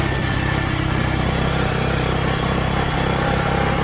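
Sport motorcycle's engine running steadily at an even cruising speed, heard from the rider's own bike, under a constant rush of riding noise.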